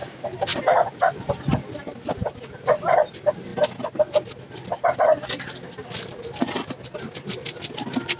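Chickens clucking in short, scattered calls, with light clicks and taps between them.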